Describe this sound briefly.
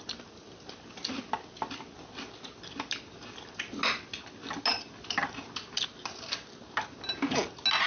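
Chopsticks clicking and tapping on ceramic plates and bowls as food is picked up, scattered light clinks throughout.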